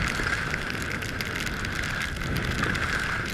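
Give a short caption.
Skis sliding and carving on snow.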